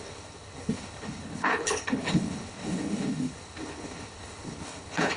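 Metal engine parts knocking as a clutch basket is handled and seated in an open moped crankcase: two sharp clicks, about one and a half seconds in and near the end, the second the louder, with soft handling noise between.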